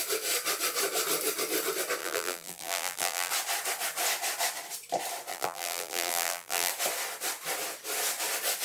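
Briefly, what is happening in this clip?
Wooden float rubbed back and forth over Mapei Mapeguard UM uncoupling membrane to press it into the wet thinset mortar beneath: a steady scraping swish of quick repeated strokes, with a few short breaks between passes.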